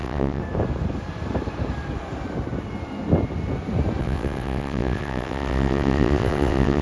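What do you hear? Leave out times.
Natural-gas automated side-loader garbage truck driving past up close, its engine running with a whine that rises and falls in pitch and grows loudest as it passes. After an abrupt cut, the truck idles at the curb while its automated arm handles a green waste cart, with three sharp knocks.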